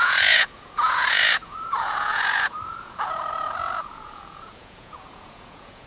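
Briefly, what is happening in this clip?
Swainson's francolin (Swainson's spurfowl) calling.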